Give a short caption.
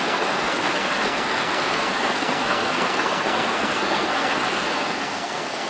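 Stream water running steadily, an even rushing with no other sounds.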